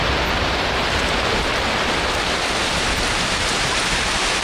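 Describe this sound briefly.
Rain falling steadily, an even hiss with no let-up.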